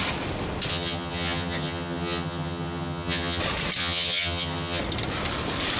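Plastic wrapping crinkling and rustling as it is pulled off a new camping kettle, with a run of sharp crackles a little past halfway.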